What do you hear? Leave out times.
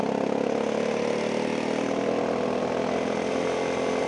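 Go-kart's small engine running at speed on a lap, its pitch wavering with the throttle.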